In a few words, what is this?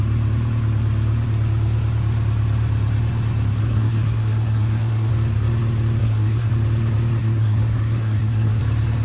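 motorcycle engine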